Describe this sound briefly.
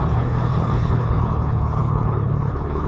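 Motorcycle engine running under the rider in city traffic.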